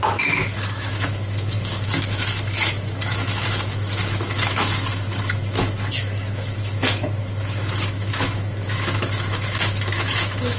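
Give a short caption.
A small knife cutting into a head of iceberg lettuce on a plastic cutting board, with crisp crunching and tearing as the leaves are pulled apart, and scattered knocks of the knife and leaves against the board.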